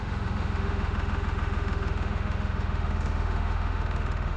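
Deutz-Fahr 55 F Keyline tractor's diesel engine idling steadily with an even firing beat.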